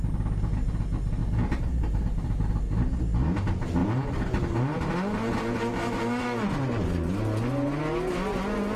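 Mitsubishi Lancer Evolution rally car's turbocharged four-cylinder engine, heard from inside the cabin. It sits at a steady rumble while waiting to start, then launches about three and a half seconds in. The revs climb hard, drop at a gear change about six and a half seconds in, and climb again to another shift near the end.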